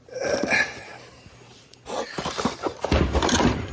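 Handling noise of a metal part and tools being moved about on a wooden workbench: irregular knocks and clatter, building up in the second half to a run of heavy thumps in the last second.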